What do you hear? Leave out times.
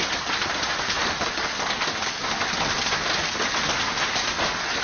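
Heavy hailstorm: a dense clatter of countless hailstones pelting down.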